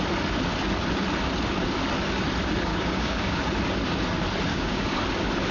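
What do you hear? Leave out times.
Water spilling over a low rock cascade into a still pool, a steady rush and splash of falling water.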